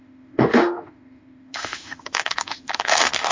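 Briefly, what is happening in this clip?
Plastic wrapping on a trading card box crinkling and tearing as it is stripped off, mixed with scrapes and clicks of the cardboard box being handled and opened.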